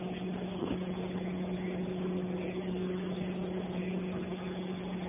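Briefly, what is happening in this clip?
A heater running: a steady low hum over a constant hiss.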